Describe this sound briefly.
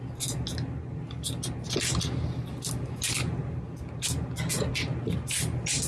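Vinyl transfer tape being slowly peeled off a glossy glass subway tile, leaving the cut vinyl letters behind: a run of irregular soft crackles and ticks.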